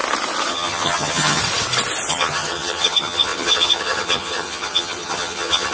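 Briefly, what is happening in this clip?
Handheld SOEKS radiation detector clicking as it counts radioactivity in rainwater from a downspout, with rain falling underneath.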